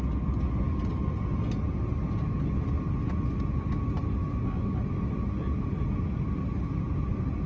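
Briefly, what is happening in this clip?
Jet airliner cabin noise during descent: a steady rumble of engines and airflow heard inside the cabin, with a thin steady whine above it.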